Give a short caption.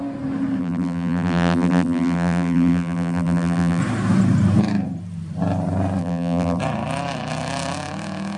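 Subaru Impreza rally car's flat-four engine revving hard through a cone slalom, its pitch repeatedly climbing and dropping as it accelerates and lifts between gates.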